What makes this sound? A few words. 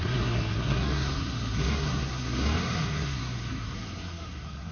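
motorcycle engine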